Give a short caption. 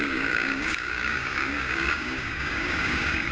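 KTM 450XC single-cylinder four-stroke dirt bike engine running hard at race pace, its revs rising and falling over and over with throttle and gear changes, under steady wind and riding noise.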